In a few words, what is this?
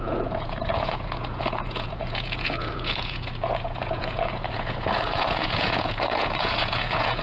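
plastic wrap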